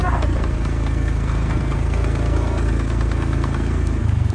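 Motorcycle engine running steadily while riding, heard from on the bike as a deep, even hum; the hum changes character near the end.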